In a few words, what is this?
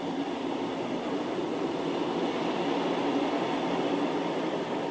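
freight train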